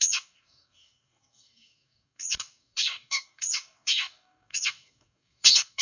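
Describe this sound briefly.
Long-tailed shrike giving short, harsh, squeaky calls in quick runs.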